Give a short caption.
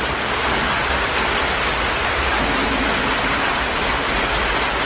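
Steady rain falling on open water: an even hiss with faint ticks of single drops.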